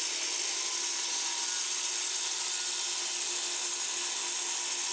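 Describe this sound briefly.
Portable table saw running and ripping a block of hardwood.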